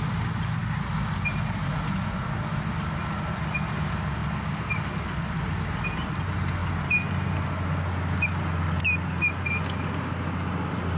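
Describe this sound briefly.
Engine of a tracked Tiger I replica tank running steadily as it drives across grass.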